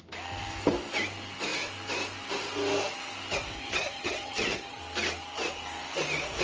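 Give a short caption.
Dremel VERSA cordless power scrubber spinning a nylon bristle brush against a plastic crate.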